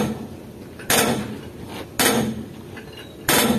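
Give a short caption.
Hand hammer striking steel parts at a truck's rear axle and leaf-spring seat.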